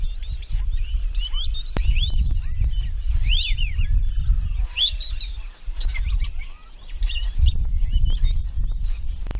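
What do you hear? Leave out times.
A flock of wattled starlings calling in short, squeaky, overlapping chirps.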